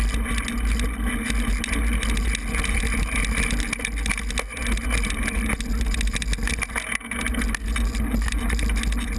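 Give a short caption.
Mountain bike riding over a dirt singletrack, heard through a bike-mounted GoPro: a loud, steady low rumble of wind and trail vibration, with many small knocks and rattles from bumps.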